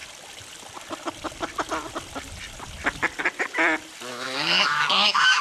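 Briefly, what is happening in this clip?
Domestic ducks quacking: a short call early.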